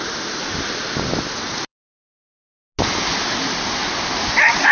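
Wind on the microphone over small waves washing on the shore, a steady rush that cuts out completely for about a second before two seconds in. Near the end, two short, loud calls ring out in quick succession.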